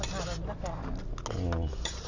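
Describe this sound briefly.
Metal spoons scraping and clinking against stainless steel platters of rice in quick, irregular strokes.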